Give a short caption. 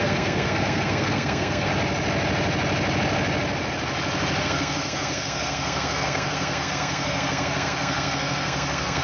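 A large log bandsaw mill runs steadily while sawing a slab off a giant teak log. The machine drone carries several steady tones.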